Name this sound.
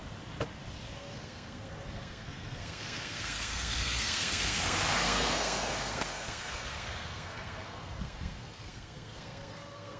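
car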